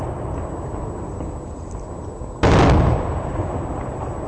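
Fireworks going off: one loud, sudden bang about three seconds in that fades away over the next second, over a steady low rumble.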